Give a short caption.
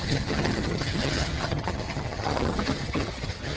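Mountain bike rolling down a dirt singletrack covered in dry leaves: steady tyre and leaf noise with a rushing rumble, and scattered sharp knocks and rattles from the bike over bumps.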